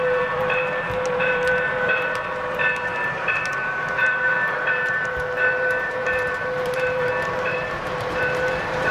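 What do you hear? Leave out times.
Three-rail O-scale model freight train rolling past, its wheels rattling steadily on the track with fine clicking.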